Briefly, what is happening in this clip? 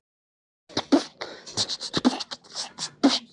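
A man beatboxing in a long continuous flow: rapid mouth-made drum hits, pops and hisses with some voiced sounds between them.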